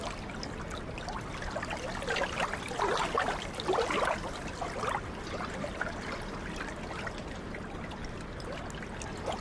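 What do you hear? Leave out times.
Small waves of glacial meltwater lapping and trickling at the lagoon's edge.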